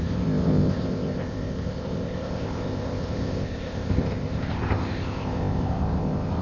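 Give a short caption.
Motorcycle engines running at riding speed, the pitch rising as the bike accelerates in the first stretch, broken by two abrupt cuts between clips.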